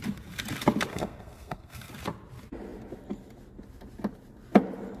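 Rustling and light clicking as loose wires and the meter's plastic current-sensing coil are handled, with one sharp click near the end.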